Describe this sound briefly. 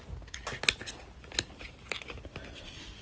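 Advent calendar packaging being handled and unwrapped: scattered light clicks and crackles of cardboard and plastic.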